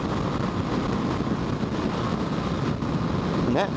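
Yamaha Factor 150 single-cylinder four-stroke motorcycle engine running steadily while riding, mixed with wind and road noise.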